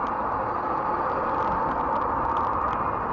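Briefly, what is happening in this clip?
Steady road and engine noise of a car driving in traffic, heard from inside the cabin through a dashcam microphone.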